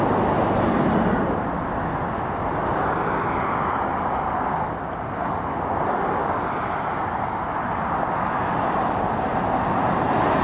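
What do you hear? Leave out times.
Steady motorway traffic: lorries, vans and cars passing, with continuous tyre roar and diesel engine drone that swells and eases as each vehicle goes by.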